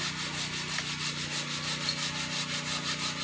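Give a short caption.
Hand saw cutting through a tree branch in quick, even back-and-forth strokes.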